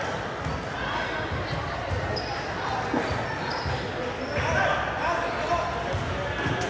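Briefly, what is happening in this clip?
A basketball being dribbled on a hardwood gym floor, with repeated short bounces, sneaker squeaks and players' and spectators' voices echoing in a large gym.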